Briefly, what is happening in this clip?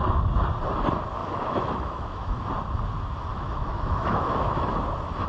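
Snowboard sliding and turning through soft, chopped snow: a rough hiss of the board on snow that swells and fades, mixed with wind buffeting the camera microphone.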